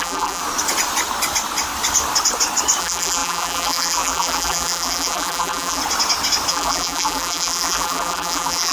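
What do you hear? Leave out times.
Small waterfall running steadily over granite rock, a continuous rushing of water. Over it, a rapid high-pitched trilling chorus pulses on and off, breaking off several times.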